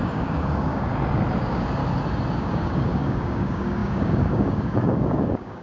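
Steady outdoor rumble of engines with a low hum, dropping suddenly in level near the end.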